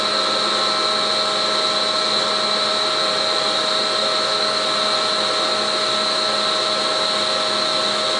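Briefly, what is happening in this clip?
BP50 hydraulic winch running on a test stand, driven by its hydraulic power unit: a steady mechanical hum with a high, constant whine that does not change.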